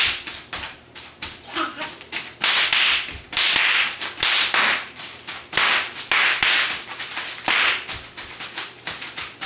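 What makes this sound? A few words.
bubble wrap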